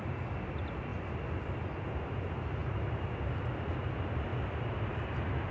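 Boeing 747 freighter's four jet engines at takeoff power, a steady deep rumble growing slightly louder as the jet rolls toward the microphone.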